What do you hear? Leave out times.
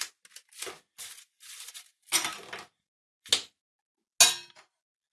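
Rustling and light clicks and taps as items are moved about on a glass cooktop.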